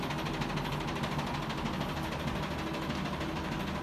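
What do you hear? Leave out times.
A DTF film printer and its powder shaker running together: steady machine noise with a fast, even pulse, as printed transfer film feeds through the shaker.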